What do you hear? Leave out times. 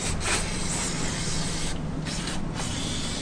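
Aerosol can of non-chlorinated brake cleaner sprayed onto a brake caliper to wash off brake dust: a run of short hissing spurts.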